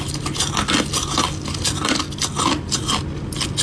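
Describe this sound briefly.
Crushed ice bitten and chewed close to the microphone: a dense, continuous run of crisp crunches and cracks.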